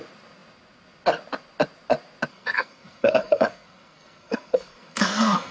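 People laughing in short, breathy bursts, a few a second, building to a longer run of laughter near the end.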